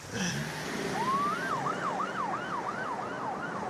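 Emergency vehicle siren: about a second in it rises in one wail, then switches to a fast yelp of about three up-and-down sweeps a second, over a low steady hum.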